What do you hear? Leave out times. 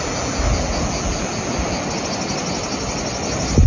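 A steady, high-pitched insect chorus with a fine pulsing texture, sounding throughout.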